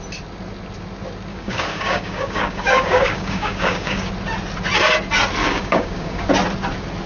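Clear plastic wrap crinkling and rustling in irregular bursts as it is gathered and handled by hand, over a steady low hum.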